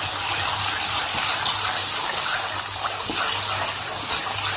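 Thick onion-tomato masala gravy sizzling steadily in hot oil in a pan while it is stirred with a wooden spatula, the paste being reheated.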